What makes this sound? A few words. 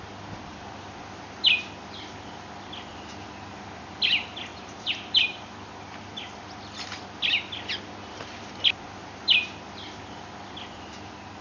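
starling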